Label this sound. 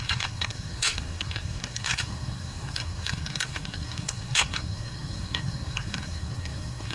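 rattling antlers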